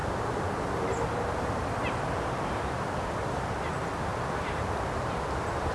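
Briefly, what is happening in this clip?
Steady outdoor background noise, a low even hiss and rumble, with faint short high bird calls now and then.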